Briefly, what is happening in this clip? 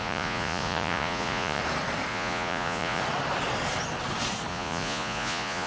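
Diesel engine of a Volvo A25 articulated dump truck running steadily under load as it climbs a steep dirt slope.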